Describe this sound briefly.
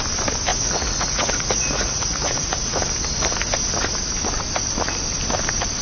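Steady, high-pitched insect chorus filling the meadow, with footsteps on a dirt and gravel trail.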